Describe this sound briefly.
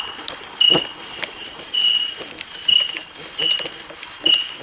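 Night insects, crickets, calling in chorus.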